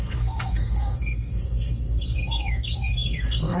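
Garden ambience: a few faint, short bird chirps, more of them in the second half, over a steady high insect trill.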